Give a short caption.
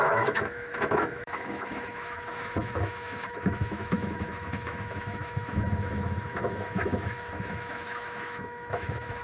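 Drywall patching work.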